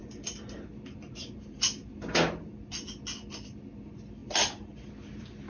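Scattered small clicks and taps of a Phillips screwdriver working the handle screw of a Waltec tap, with the loudest click about four and a half seconds in.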